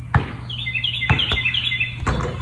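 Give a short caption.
A basketball bounced on asphalt a few times.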